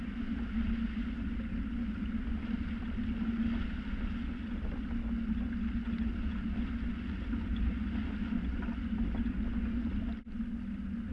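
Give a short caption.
Water rushing along the hull of a Hanse 355 sailing yacht heeled under sail.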